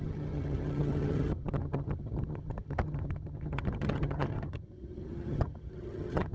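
Motorboat engine running steadily under way, with wind buffeting the microphone and knocks that drown out the engine's drone through the middle; the drone comes clear again for the last few seconds.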